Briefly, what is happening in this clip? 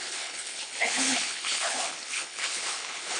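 Rustling and knocking as a person climbs up onto a wooden loft bed and settles onto a sleeping bag.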